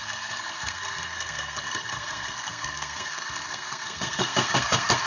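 Small benchtop milling machine running a carbide-tooth fly cutter, facing the steel of a hammer head: a steady machining sound that grows louder near the end, with a regular tick about seven times a second.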